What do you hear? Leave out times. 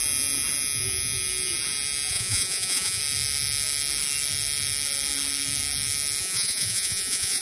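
Coil tattoo machine buzzing steadily as its needle packs red ink into the skin.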